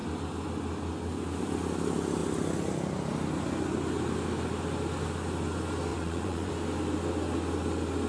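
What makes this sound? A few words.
truck engine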